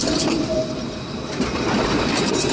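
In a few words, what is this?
tram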